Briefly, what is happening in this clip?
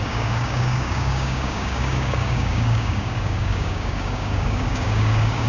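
City road traffic: a heavy vehicle's engine runs low and steady, with passing traffic noise.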